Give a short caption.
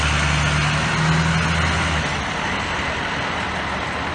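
Heavy fire-apparatus diesel engines running in street traffic.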